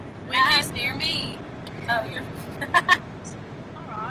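Steady road noise inside a moving car's cabin, with women's high, wavering voices over it without clear words, loudest about half a second in, and a couple of short sharp sounds near the end.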